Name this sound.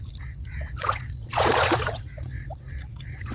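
pouring liquid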